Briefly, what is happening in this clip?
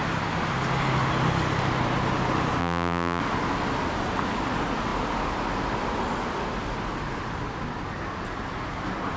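Road traffic on the adjacent street.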